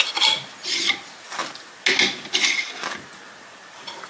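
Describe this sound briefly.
Hand-handling noises of workshop parts: irregular knocks, clinks and rubbing as a small aluminium pulley comes out of a metal vise and a nut is turned down by hand onto a wooden pulley on a steel spindle.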